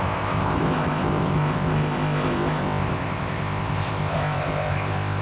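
Street traffic with a car engine running close by. The engine's low hum rises a little about one and a half seconds in, then settles into a steady drone.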